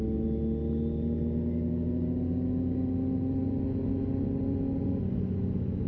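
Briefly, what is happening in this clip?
Sport motorcycle's engine running under way, heard from the rider's seat. Its note rises and falls with the throttle.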